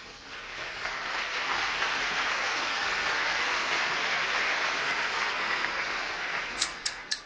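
Audience applause that swells, holds, then dies away, ending with a few last sharp claps.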